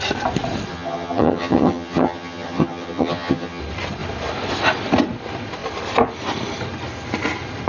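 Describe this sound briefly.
Wooden drawer panels being handled and fitted together on a workbench: scattered knocks and taps of board against board and on the bench.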